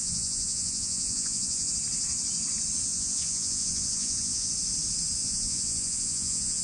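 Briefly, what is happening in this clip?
A steady, high-pitched drone of insects in the summer vegetation, unbroken throughout.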